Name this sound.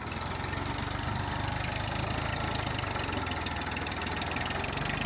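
tractor engine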